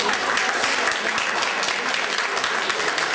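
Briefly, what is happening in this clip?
Audience applauding: a room full of people clapping in a dense, steady patter.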